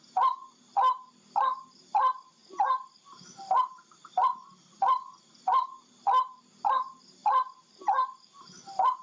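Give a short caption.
Barred rail (tikling) calling.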